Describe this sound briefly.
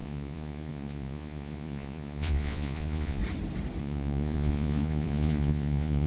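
Airliner heard from inside the cabin on landing.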